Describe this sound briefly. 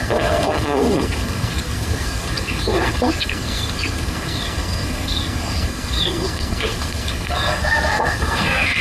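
A rooster crowing.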